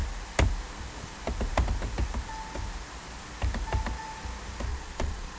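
Computer keyboard typing: irregular runs of key clicks with short pauses between them.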